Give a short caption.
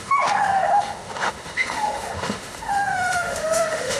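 Belgian Malinois puppy whining and giving short barks, worked up in prey drive: a series of high-pitched cries, some sliding down in pitch.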